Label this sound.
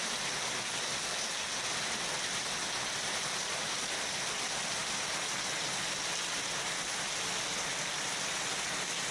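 rain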